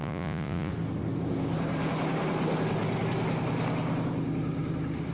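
A vehicle engine running steadily at low revs, a constant low hum with street noise over it.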